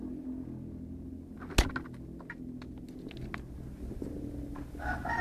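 A sharp knock about one and a half seconds in, the loudest thing here, followed by a few lighter clicks. Near the end a rooster starts crowing, one long drawn-out call.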